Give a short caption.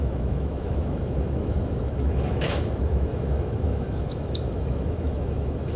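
Scattered light clicks of small steel parts of a door regulator mechanism being handled and fitted together by hand.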